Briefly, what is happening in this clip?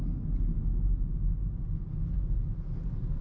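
Interior sound of a BMW 2 Series Active Tourer (F45) with its 1.5-litre 140 hp petrol engine, driving: a steady low engine hum and road rumble.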